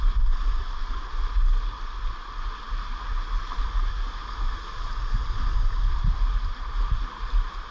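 Steady rush of river water running over rocks, with an uneven low rumble on the microphone that rises and falls.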